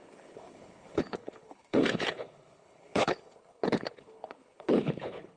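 Shotgun shots at flushed pheasant: four loud shots roughly a second apart, after a lighter crack.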